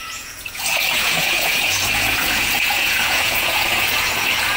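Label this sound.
pouring water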